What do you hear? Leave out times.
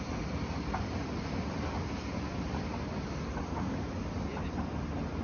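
Heavy machinery of a water well drilling rig running: a steady low rumble, with scattered light metallic clicks.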